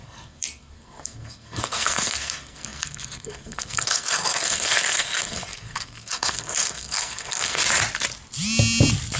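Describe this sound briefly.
Paper padded mailer being slit open with a folding knife and handled, crinkling and tearing in irregular rustles.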